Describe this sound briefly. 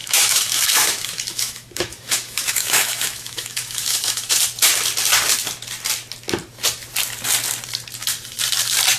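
Trading-card box and pack wrapper being torn open and crinkled by hand.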